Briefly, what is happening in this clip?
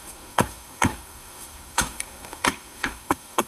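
Hatchet hewing a wooden spoon blank braced on a log.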